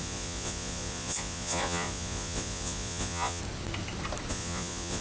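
Small clicks and knocks of RCA cable plugs being handled against the back of a TV, with one sharp click about one and a half seconds in. Faint ticking throughout.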